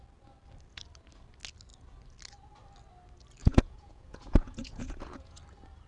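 Close-miked mouth sounds of a person chewing and eating, picked up by a headset's in-line microphone held at the mouth: many small wet clicks, with two sharp, much louder clicks about three and a half and four and a half seconds in.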